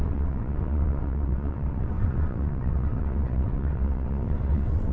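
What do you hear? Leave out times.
Wind buffeting the microphone: a steady low rumble.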